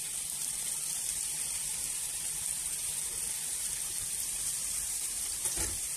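Sliced button mushrooms sizzling in hot oil in a frying pan, a steady hiss. A soft thump about five and a half seconds in.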